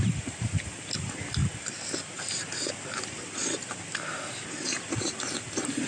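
Biting into and chewing raw star fruit: short, crisp crunching clicks scattered through, with a low rumbling in the first couple of seconds.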